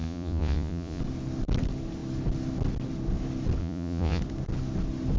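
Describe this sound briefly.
Motorboat running fast over choppy open sea: the engine holds a steady pitch while the hull slaps and knocks irregularly on the waves, with spray and wind rushing over the microphone.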